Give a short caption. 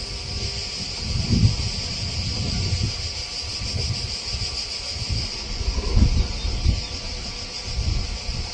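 A steady, high-pitched chorus of insects shrilling without a break, with gusts of wind rumbling on the microphone now and then.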